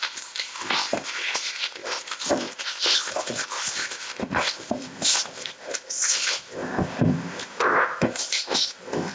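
Dry garlic skins crinkling and tearing as a bulb is broken into cloves and peeled by hand. In the second half, a knife knocks and scrapes on a cutting board as cloves are trimmed.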